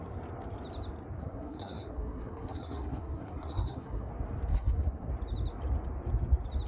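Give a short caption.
Wind rumbling and buffeting on the microphone.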